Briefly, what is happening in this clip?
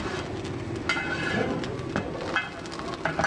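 A spatula turning slices of bread over on a flat griddle pan (tawa), tapping and scraping against the pan several times, over a faint steady hiss.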